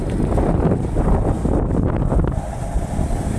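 Wind buffeting the microphone of a moving motorcycle, a steady heavy rumble with the bike's running noise beneath it.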